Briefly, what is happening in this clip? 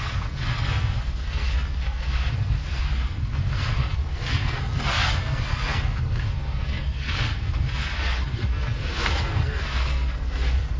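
A small boat running over open-ocean chop, with wind buffeting the microphone in a steady low rumble.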